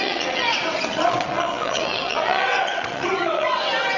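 Basketball being dribbled on a hardwood gym floor, a few sharp bounces, over the steady chatter of a crowd in a large gym.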